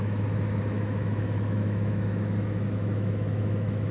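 Steady cabin noise of a car driving at highway speed: a constant low drone from engine and tyres with road rush, even and unbroken.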